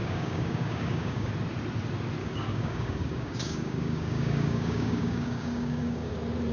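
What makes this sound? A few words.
street food stall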